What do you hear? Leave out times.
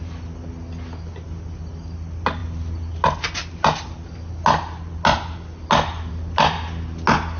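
Sharp blows struck by hand on a partly cut tree trunk that is being felled.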